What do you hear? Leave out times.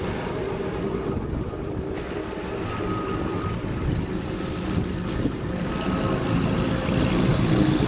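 Troy-Bilt 163cc single-cylinder push-mower engine running steadily while mowing grass, its level swelling and easing a little as it works.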